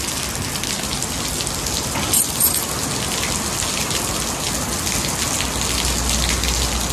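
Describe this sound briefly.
Steady rain falling on a car, heard as a dense patter of small drop ticks.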